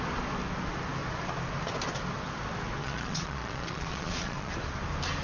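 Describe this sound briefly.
Pork chop steaks sizzling on a hot flat-top griddle, with a few sharp metal clicks and scrapes as a spatula and cleaver strike the griddle. A steady low hum runs underneath.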